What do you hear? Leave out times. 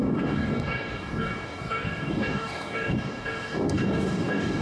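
Japanese railway level-crossing alarm ringing with several steady high tones, over the rumble of trains on the tracks, with irregular heavy knocks from the wheels.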